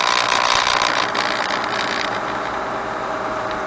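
Engine and road noise of a vehicle driving along a road, heard from inside the cab. It is louder and rougher for about the first second, then settles to a steadier run.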